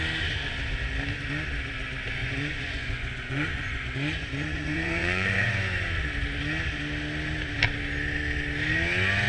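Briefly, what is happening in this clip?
Snowmobile engine running while riding.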